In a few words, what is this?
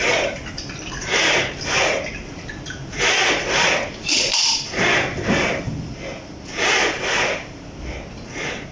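pendulum cart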